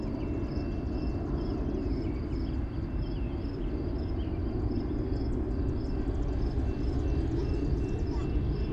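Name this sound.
freight train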